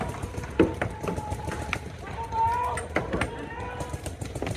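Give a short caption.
Paintball markers firing in fast strings, a dense rattle of shots, with players' voices shouting over it.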